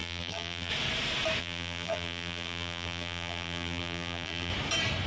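Chopped masala sizzling in oil and water on a large flat iron tawa, with a steel spatula scraping and knocking against the pan about once a second, some knocks briefly ringing.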